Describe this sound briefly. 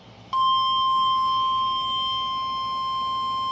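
Midland weather radio's speaker sounding the NOAA Weather Radio 1050 Hz warning alert tone.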